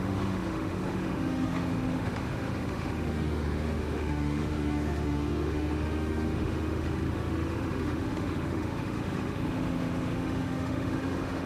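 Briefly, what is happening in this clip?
Diesel engine of an International 9300 truck running with a steady, deep note.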